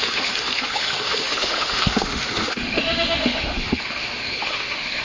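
Water running and trickling steadily into a livestock water trough. A few light knocks and a short animal call come about two and a half seconds in.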